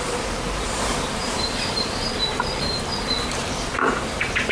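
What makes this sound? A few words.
insects, dishes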